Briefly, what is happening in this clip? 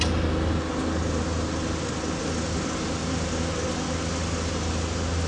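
Honeybees buzzing steadily around an open hive box full of bees.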